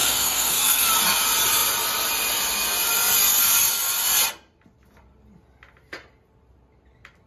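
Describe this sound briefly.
Cordless circular saw cutting into OSB wall sheathing.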